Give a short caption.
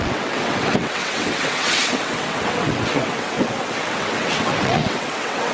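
Steady rush of ocean surf with wind blowing on the microphone.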